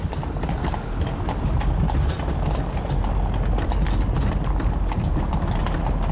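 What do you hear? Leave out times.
Carriage horse's hooves clip-clopping on cobblestones in a continuous run of sharp knocks, over a steady low rumble.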